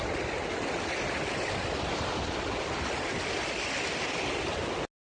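Wind rumbling on the microphone over surf washing on a beach: a steady, noisy rush that cuts off abruptly about five seconds in.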